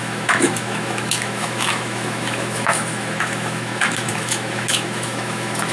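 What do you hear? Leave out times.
A small dog crunching and chewing popcorn.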